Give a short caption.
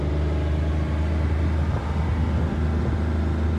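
Vehicle engine running steadily, heard from inside its cab while driving.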